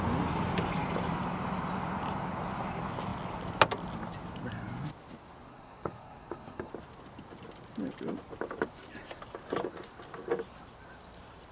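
Wiper arm being wiggled off its splined pivot shaft, with a single sharp click about three and a half seconds in, over a steady vehicle engine hum that slowly fades and stops abruptly at a cut. After that, quieter scattered small clicks and knocks of gloved hands handling the wiper arm at its pivot.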